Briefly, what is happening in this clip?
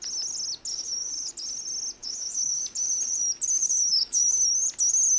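Young common swift calling: a high, thin trill repeated in rapid series with only brief breaks.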